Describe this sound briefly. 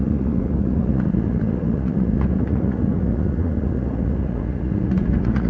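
Steady low rumble and hum under a layer of hiss, with a few faint clicks.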